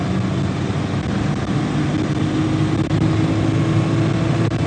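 Turbocharged gasoline engine converted to run on diesel, running steadily as the car drives, heard up close from over the open engine bay. Its exhaust resonator has been cut off.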